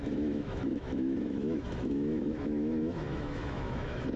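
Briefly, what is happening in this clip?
Dirt bike engine being ridden hard, its revs rising and falling quickly and repeatedly with the throttle.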